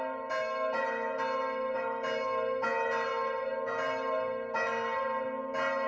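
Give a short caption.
Swinging church bells of a four-bell ring starting up for the full peal.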